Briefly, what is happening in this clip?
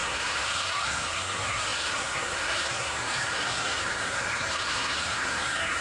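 Electric hair clippers running with a steady buzz while shaving hair from the side of the head.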